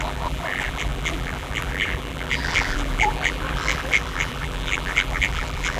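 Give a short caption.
Ducks quacking, many short calls overlapping at an uneven pace, over a steady low rumble.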